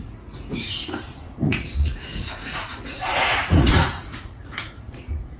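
Close-miked eating sounds: fingers squishing and scooping cooked rice on a banana leaf, with irregular soft taps and rustles and a louder squelchy swell about three to four seconds in.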